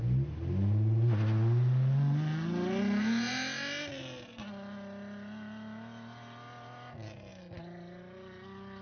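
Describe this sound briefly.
Rally car engine idling steadily at the stage start line.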